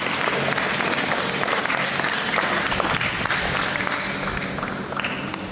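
Audience applauding: a dense patter of hand claps that thins out near the end.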